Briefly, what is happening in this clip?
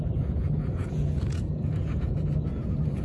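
Steady low outdoor ambience: a rumble with a faint hum and a few faint light ticks.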